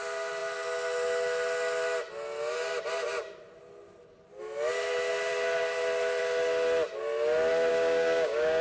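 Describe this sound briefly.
Steam locomotive chime whistles blowing long blasts. The first whistle sounds several notes at once.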